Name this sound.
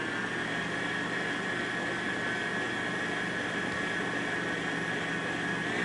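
stand mixer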